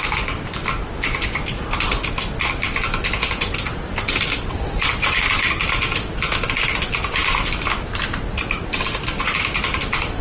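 Typing on a computer keyboard: a run of quick, irregular keystrokes, with a short pause about four seconds in.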